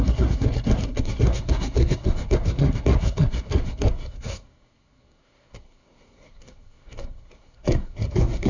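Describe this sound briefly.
Hand drywall jab saw cutting an opening through drywall in quick back-and-forth strokes. It saws in three bouts.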